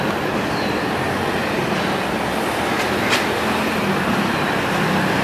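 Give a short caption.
Jet airliner engines running, a loud, even rush with faint tones that slide up and down in pitch as the aircraft moves past.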